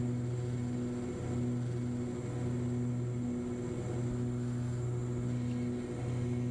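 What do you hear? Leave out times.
Single-engine light airplane's engine and propeller droning steadily, heard inside the cabin on approach to a runway, the low hum throbbing at a slow, regular beat.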